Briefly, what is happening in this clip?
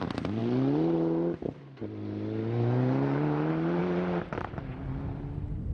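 Rally car engine, a Mitsubishi Lancer Evolution, pulling hard past on a gravel stage.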